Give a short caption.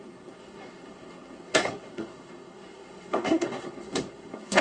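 Filled glass quart canning jars knocking and clinking as they are set down into the pot of an electric pressure canner.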